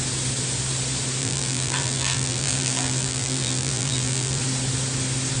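Diced chicken, with onion just added, sizzling in a frying pan on a gas stove: a steady frying hiss over a low, even hum, with a few faint taps about two to three seconds in.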